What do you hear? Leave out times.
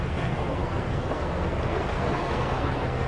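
Small sea waves washing over and draining off seaweed-covered shore rocks in a continuous wash that swells and ebbs.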